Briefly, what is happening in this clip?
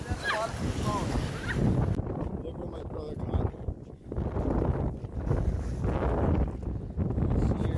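Ocean surf washing and breaking in the shallows, with wind buffeting the microphone.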